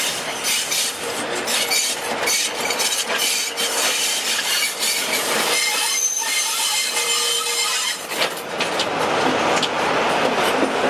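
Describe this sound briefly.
Passenger train in motion, heard from an open carriage window: steel wheels rumbling and clicking over the rail joints, with some wheel squeal and rushing air.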